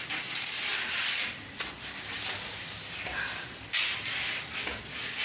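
Crackling, rustling handling noise on a hand-held phone microphone, with a couple of short knocks about two and four seconds in.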